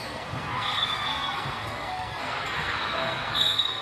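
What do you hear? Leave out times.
Indoor volleyball match ambience: players and spectators chattering, echoing in a gym, with short sneaker squeaks on the court.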